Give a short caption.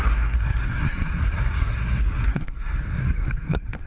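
Side-by-side UTV's fuel-injected 900 cc engine running under way on a bumpy dirt track, its pitch rising and falling repeatedly as the throttle is worked, with a steady rushing noise and scattered knocks from the rough ground.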